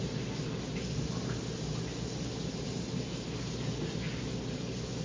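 Kitchen faucet running steadily into the sink as hands are washed under it.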